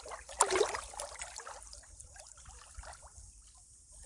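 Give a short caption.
Small waves lapping and trickling against a muddy, stony reservoir shore.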